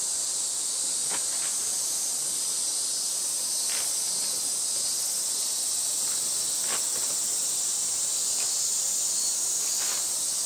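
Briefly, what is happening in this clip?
Cicadas droning steadily in a high, shimmering chorus.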